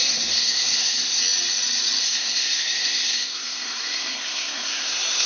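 Electric angle grinder with a masonry blade cutting through pool plaster, a harsh high-pitched grinding. About three seconds in it gets quieter as the disc comes off the wall, then it builds again near the end.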